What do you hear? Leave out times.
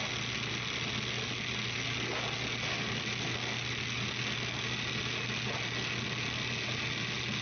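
A steady low hum and hiss with a few short, light clicks of homemade dominoes being set down by hand.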